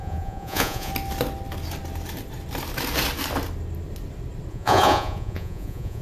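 Large, crisp fried crackers (kerupuk) crackling and scraping against one another and the paper as a freshly fried one is tipped onto the pile. There are a few short crackles, a longer rustle, and the loudest crunch about four and a half seconds in.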